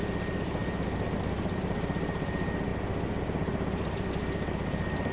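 CityAirbus eVTOL's ducted electric rotors running steadily: a fast, even rotor pulse with a thin, steady high whine over it.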